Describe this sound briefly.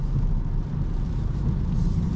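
Cabin noise of a 2024 Opel Corsa with an 8-speed automatic, driving on a wet road: a steady low rumble of engine and tyres on wet tarmac.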